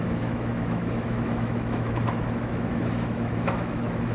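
Steady low hum over hiss, with a few faint clicks about two and three and a half seconds in as plastic containers are handled.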